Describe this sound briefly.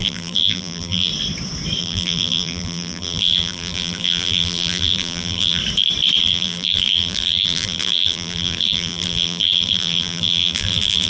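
Evening chorus of insects.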